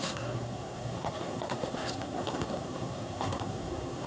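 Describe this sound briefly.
Hobby knife tip pressing into a die-cut cardstock sheet and popping small pieces out: faint scattered clicks and short scratches at irregular moments.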